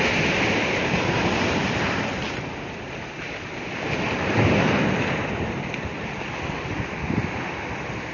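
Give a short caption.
Sea waves washing in and breaking over large boulders on a rocky shore.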